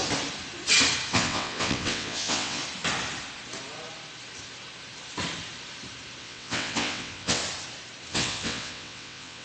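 Boxing gloves landing punches in a sparring exchange: a dozen or so sharp slaps at irregular intervals, the loudest about a second in.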